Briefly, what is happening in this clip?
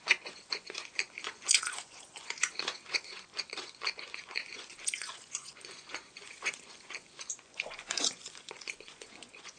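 Close-miked eating of a crisp, seasoned fried chicken drumstick dipped in cream sauce.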